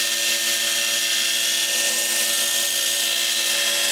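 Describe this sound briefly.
Belt grinder running steadily, a motor hum and whine under a continuous high grinding hiss as spring steel from a leaf spring is pressed against a used belt. This is the first rough grind of the blade's profile and edge bevels, and the hiss changes slightly as the blade is shifted on the belt.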